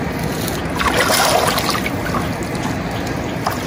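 Splashing in shallow water as a hooked fish thrashes at the rocky river edge, over the steady rush of the river. The splashing comes in two bursts, about a second in and again near the end.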